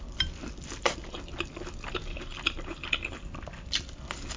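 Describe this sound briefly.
Biting and chewing corn on the cob coated in Alfredo sauce: a run of irregular, crisp crunches and chewing clicks.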